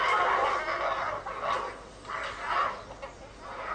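Giant pandas calling during a fight between rival males: rough, harsh calls in bursts, one long call of about a second at the start, then several shorter ones.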